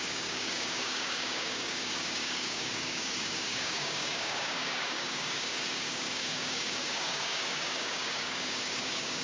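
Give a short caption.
YGX218 industrial drum wood chipper driven by its 110 kW electric motor, running continuously: a loud, even rush of noise with a steady hum underneath.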